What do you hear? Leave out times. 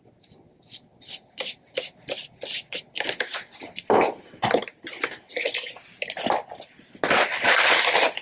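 Paper and art materials being handled on a wooden desk while working an art journal page: scattered small clicks and taps.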